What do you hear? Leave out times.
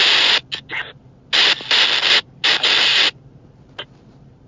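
Sono X10 Spirit Box Pro app sweeping through radio frequencies.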